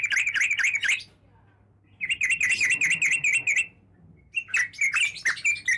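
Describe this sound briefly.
Yellow-vented bulbul singing.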